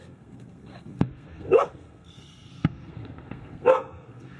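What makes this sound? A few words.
dog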